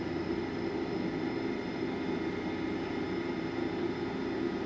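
Brown & Sharpe No. 2 universal cylindrical grinder running: its motors and wheel spindle make a steady hum with a few thin, steady high whine tones over it.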